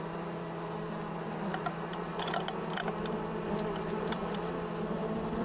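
Loud, steady buzzing of a mass of honeybees inside an opened hive, a colony disturbed by a honey harvest. A few short sharp clicks and taps sound about two to three seconds in.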